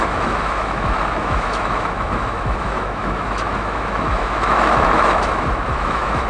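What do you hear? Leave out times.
Heavy rain pelting a car's windscreen and roof, heard from inside the moving car together with tyre and road noise.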